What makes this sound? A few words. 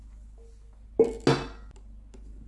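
metal bowl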